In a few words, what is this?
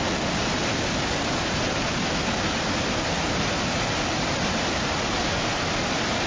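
waterfall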